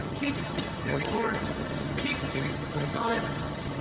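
Indistinct voices calling out at a distance, three short calls about a second apart, children's voices.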